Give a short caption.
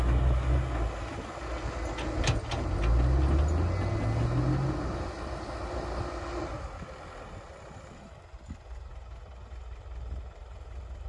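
Heavy diesel earthmoving machinery running with a steady low rumble.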